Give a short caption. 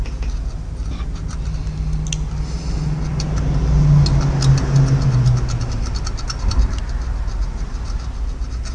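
Scattered faint clicks and ticks of a probe and small tools being handled on a circuit board.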